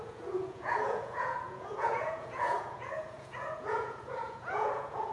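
Siberian huskies vocalizing: a quick run of about a dozen short, pitched calls starting about a second in.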